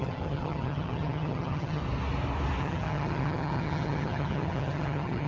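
Steady distant city traffic rumble through an open window, swelling a little in the middle.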